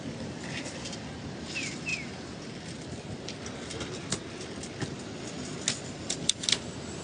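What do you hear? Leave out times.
Bicycle riding through city traffic.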